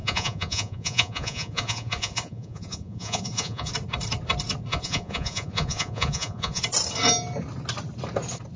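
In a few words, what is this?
air tool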